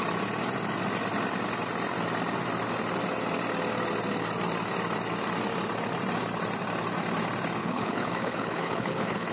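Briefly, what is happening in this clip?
Several diesel tractor engines, a Swaraj 744 FE among them, running together steadily while hitched in a line to pull out a bogged tractor and its loaded trolley.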